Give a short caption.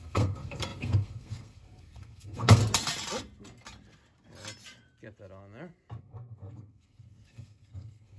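Irregular metallic clinks, knocks and rubbing as a replacement standing-pilot gas valve is handled and threaded onto the boiler's gas piping by gloved hands.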